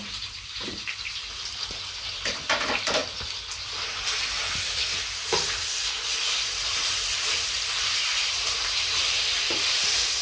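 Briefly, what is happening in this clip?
Goat liver and tomatoes sizzling in a frying pan.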